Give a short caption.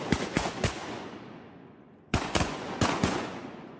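A volley of shotgun fire from several hunters shooting at ducks.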